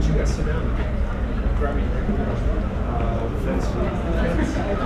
berlin: kottbusser tor - the city, the country & me: balcony nearby café kotti
night ambience
the city, the country & me: may 16, 2013